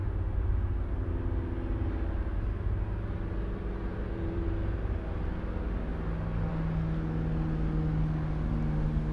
Floridsdorfer Hauptstraße, Wien, Austria - Trains on Floridsdorf bridge
Recording under Florisdorf bridge. Trains are passing by, little plane is flying.
Österreich, 15 August